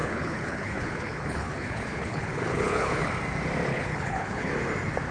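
Steady rushing noise of heavy rain and strong wind on a street, with road traffic blended in; no single sound stands out.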